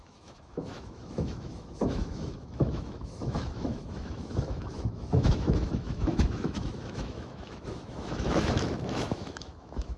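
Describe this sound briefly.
Muffled rubbing, bumping and rustling on a phone's microphone as it is carried with its lens covered, with faint muffled voices now and then.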